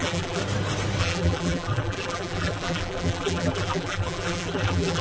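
Metal spoon scraping and stirring around an aluminium pot of heating milk, a soft repeated scratching over a steady low hum.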